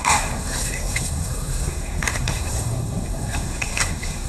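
Large plastic building blocks clicking and tapping together as they are handled and pressed on: one sharp click just after the start, then a few fainter taps, over low room hum.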